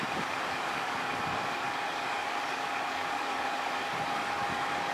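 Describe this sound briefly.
Fire brigade turntable ladder truck running steadily: an even engine and hydraulic hum with a thin steady whine over it, as the ladder's rescue cage is being positioned.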